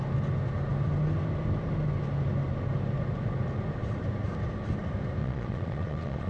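Cabin noise of a 2003 Mercedes CL600 driving slowly with the windows up: its twin-turbo V12 and the tyres make a steady low hum.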